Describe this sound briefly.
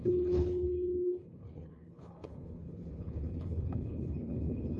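Inside a tram standing at a stop: the steady hum of its onboard equipment, with a few sharp clicks.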